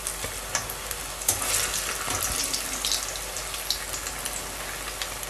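Battered onion rings (ring onion bajji) deep-frying in hot oil: a steady sizzle with many small crackles. A slotted metal skimmer is moving through the oil, turning the rings over.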